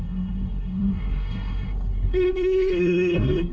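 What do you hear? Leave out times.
Car horn sounding two long blasts with a short break between them, over steady road and engine rumble.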